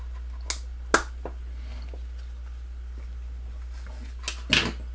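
Small clear plastic hinged box being prised open by hand: a few sharp plastic clicks, the sharpest about a second in, and another click with brief handling near the end, over a steady low hum.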